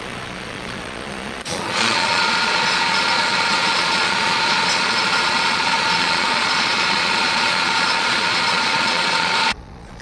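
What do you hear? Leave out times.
Shop hum with a couple of clicks.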